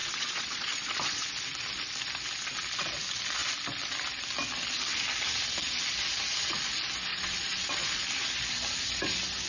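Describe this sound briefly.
Boiled pelmeni sizzling as they fry in butter and vegetable oil in a skillet, while a wooden spatula stirs and scrapes them around the pan, with occasional sharp taps of the spatula against it.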